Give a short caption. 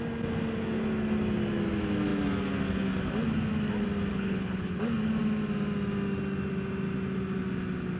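BMW S1000RR inline-four engine running at part throttle under wind rush.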